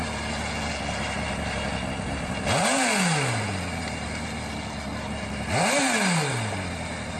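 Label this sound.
motorcycle engine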